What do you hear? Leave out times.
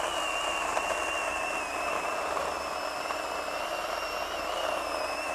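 Craftsman 20V 6-inch cordless pruning chainsaw with a brushed motor, cutting through a 4-inch limb at the saw's maximum capacity.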